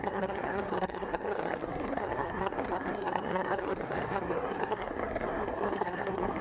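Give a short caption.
Longboard's urethane wheels rolling fast over rough asphalt, a loud, steady roar heard right at the wheel.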